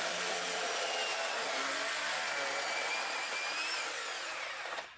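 Corded electric chainsaw running and cutting into a thin metal tin: a loud, steady whine over harsh noise that stops about five seconds in.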